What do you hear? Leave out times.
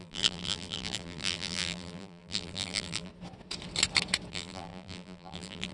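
A small craft-knife blade scraping caked grime off an old steel putty knife.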